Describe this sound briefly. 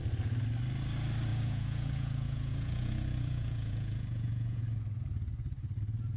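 ATV engine running steadily while riding a muddy trail, its pitch rising and falling a little with the throttle.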